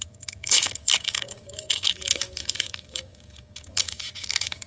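Foil booster pack wrapper crinkling and tearing open by hand, a run of sharp crackles that is loudest about a second in, with more crinkling near the end.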